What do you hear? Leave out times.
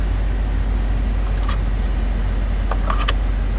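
Steady low idle of the BMW M850i's 4.4-litre V8, heard from inside the cabin, with several sharp clicks scattered through it.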